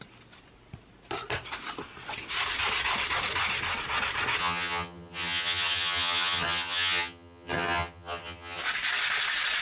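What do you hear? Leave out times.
A sanding sponge rubbed by hand over strips, scuffing them before gluing with polyurethane glue.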